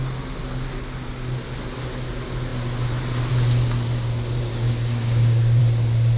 At the airport, Aircraft flying through, Traffic Sound